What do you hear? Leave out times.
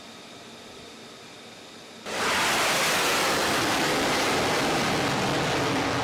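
F-35C fighter's single F135 turbofan jet engine passing close at high power.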